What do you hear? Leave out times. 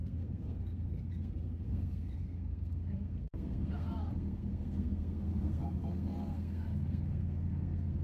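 Vehicle engine and road noise heard from inside the cabin while driving, a steady low drone.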